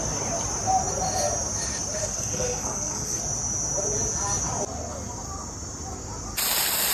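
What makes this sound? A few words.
insects, frying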